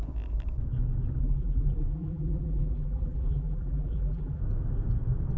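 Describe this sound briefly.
Steady engine and road rumble of a moving car.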